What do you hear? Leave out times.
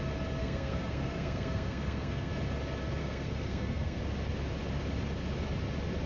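Helicopter in flight: a steady, loud low rumble of engine and rotor with a few steady whining tones over it.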